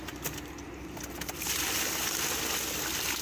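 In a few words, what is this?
pouring water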